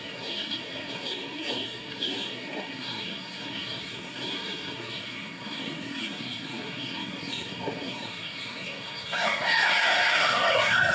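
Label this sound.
rooster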